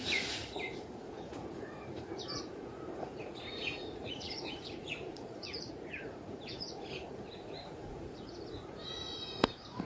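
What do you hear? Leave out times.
Small birds chirping and calling in many short notes over a steady background hiss, with one sharp click late on.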